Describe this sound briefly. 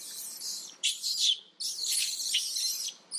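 Macaques screaming.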